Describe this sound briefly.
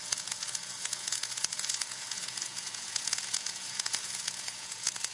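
Flux-cored wire-feed welding arc crackling and sizzling steadily with rapid fine pops, laying a vertical-up fill pass on a steel plate qualification coupon.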